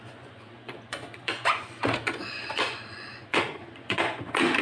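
The plastic extension table of an Usha Janome sewing machine clicking and knocking as it is handled and slid onto the machine's free arm: a string of irregular sharp plastic taps and clicks.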